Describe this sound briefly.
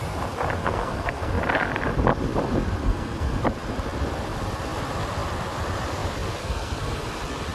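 Wind rushing over the microphone on top of a steady low rumble of road and engine noise while riding along a street among motorbikes.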